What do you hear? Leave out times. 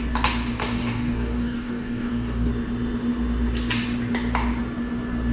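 A steady low machine hum, with scattered light clicks and taps.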